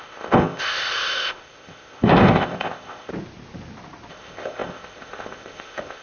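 A short knock, then an office intercom buzzer sounding once for under a second, a steady buzzing tone. About two seconds in comes a loud, heavy thud that dies away quickly.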